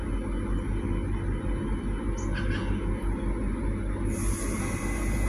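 Adelaide Metro 3000/3100 class diesel railcar idling at the platform with a steady low hum. About four seconds in, a hiss of air starts, and steady whining tones join it near the end as the railcar gets ready to pull away.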